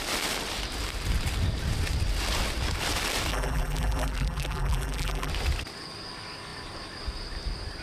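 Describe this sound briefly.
Leafy longan branches rustling in bursts as fruit clusters are handled and picked off by hand.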